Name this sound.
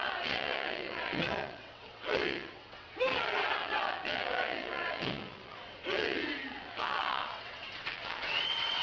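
haka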